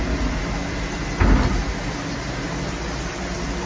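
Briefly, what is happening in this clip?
ANCA FX7 CNC tool grinder running, a steady machine noise with coolant oil spraying and hissing.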